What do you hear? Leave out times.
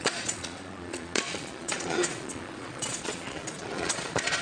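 Off-road motorcycle tyre being worked over its rim on a Rabaconda tire-changer stand.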